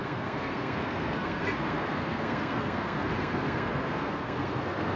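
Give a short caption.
Steady rushing rumble of road traffic on the bridge overhead, mixed with the low drone of the passing CSL Welland bulk carrier.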